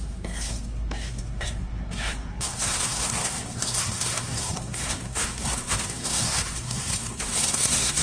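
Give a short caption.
Kitchen food-preparation sounds from making kkakdugi (cubed radish kimchi).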